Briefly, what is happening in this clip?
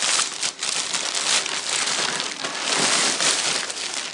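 Plastic packaging crinkling and rustling as a parcel wrapped in plastic bags and tape is torn open and a blanket in a clear plastic bag is pulled out and handled.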